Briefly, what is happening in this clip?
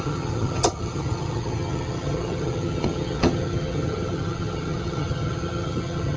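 Steady mechanical hum of a Mabru 12-volt, 12,000 BTU marine air conditioner running on battery power with shore power disconnected.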